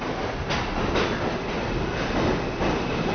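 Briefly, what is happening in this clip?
New York City subway train rolling slowly through the station and braking to a stop: a steady rumble with the wheels clicking over rail joints.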